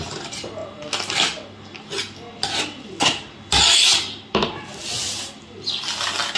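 A knife scraping and rubbing across whipped cream in a baking tray as the cream layer is spread and levelled: a run of short, irregular scrapes, the loudest one lasting about half a second a little past the middle.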